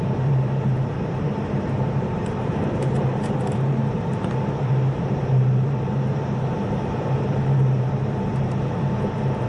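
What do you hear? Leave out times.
Inside the cabin of a JR Hokkaido 789 series limited express electric train running at speed: a steady rumble with a strong low hum, and a few faint ticks.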